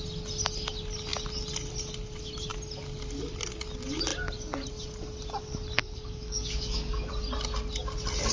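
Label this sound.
chicken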